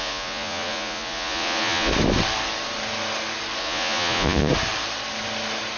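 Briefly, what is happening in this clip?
Antique electric desk fan running with a steady motor hum and rushing air.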